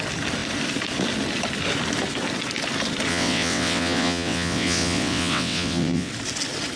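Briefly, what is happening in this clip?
A mountain bike, a 2000 Klein Attitude Race, is rolling along a dirt trail. The tyres crunch and the bike keeps up a steady clatter of small knocks and rattles.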